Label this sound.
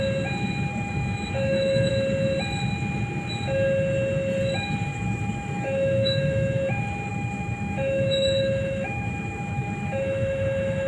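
level crossing alarm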